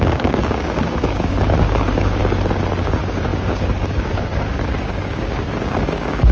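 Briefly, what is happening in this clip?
Rain falling on a wet paved path and grass, a steady hiss.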